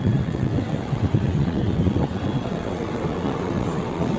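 A train running: a steady rattling rumble that keeps an even level throughout.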